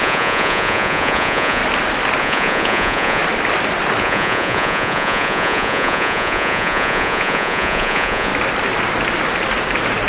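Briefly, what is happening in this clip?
Concert hall audience applauding steadily, a dense, even patter of many hands.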